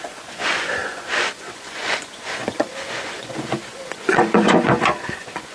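A man breathing and sniffing hard right at the microphone as he strains under the car. About four seconds in comes a quick run of small clicks and knocks from his hand working at the sump pan.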